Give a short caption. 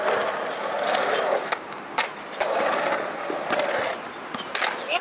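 Skateboard wheels rolling and carving on a concrete bowl, broken by sharp clacks of the board popping and landing.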